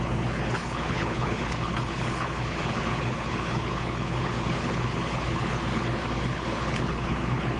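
Powder coating spray booth's exhaust fan running steadily with a low motor hum, mixed with the hiss of compressed air from the powder gun as it sprays powder into the booth.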